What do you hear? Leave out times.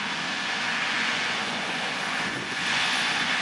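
Case IH combine harvester running under load while harvesting corn: engine and threshing machinery drone with a steady high whine.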